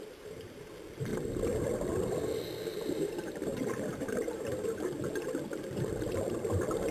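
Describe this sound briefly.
Underwater sound from a scuba dive: a diver breathing through a regulator.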